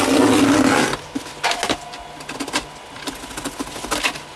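Packing tape on the seam of a cardboard box being slit open with a small cutter: a rasping cut lasting about a second at the start, then scattered small clicks and scrapes of the blade against tape and cardboard.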